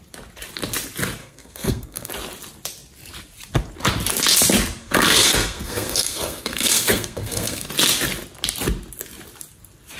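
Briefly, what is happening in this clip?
A large mass of glossy slime squished, kneaded and stretched by hand.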